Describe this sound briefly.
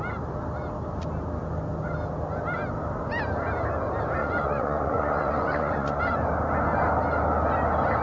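A large flock of snow geese calling.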